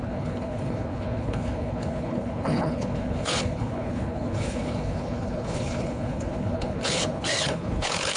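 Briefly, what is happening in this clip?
Cordless impact driver on a socket extension tightening a turbo's V-band clamp, in several short bursts of hammering.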